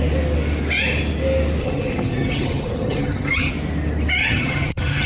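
Birds in a zoo aviary chirping: short, high calls that sweep down in pitch, about one a second, over a steady low hum.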